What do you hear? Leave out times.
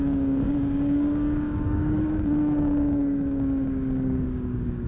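Suzuki GSX-R sportbike's inline-four engine running at steady riding revs.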